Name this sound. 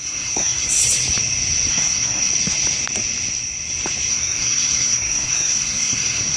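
insects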